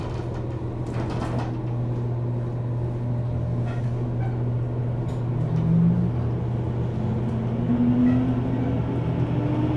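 Inside a 475 series electric train's motor car, the traction motors whine and rise steadily in pitch from about halfway through as the train accelerates, over a steady low hum. A few clanks come in the first two seconds.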